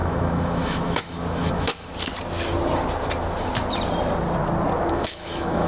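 A wooden baton striking the back of an axe head to split a stick: three sharp knocks, about a half, one and a half and five seconds in, with a few lighter taps between.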